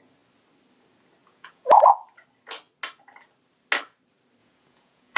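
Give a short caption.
Scattered clicks and taps from an African grey parrot's beak and feet on a countertop and an open wooden drawer as he climbs down into it.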